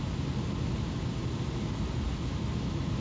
Mid-Town Belvedere, Baltimore, MD, USA - Metal Forging
Recorded in the outdoor metalworking area behind Station building where blacksmithing was taking place. You can hear the tinging of hammer on anvil as well as the drone of various machinery outside the building.